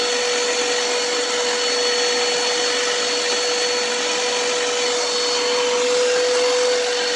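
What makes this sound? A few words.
vacuum cleaner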